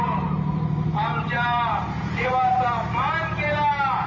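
A rally speech heard over public-address loudspeakers, in short phrases, over a steady low hum.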